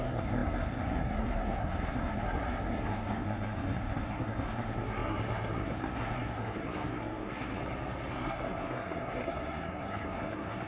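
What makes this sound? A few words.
helicopter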